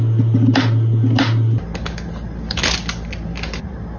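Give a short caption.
Kitchen knife chopping a green onion on a wooden cutting board.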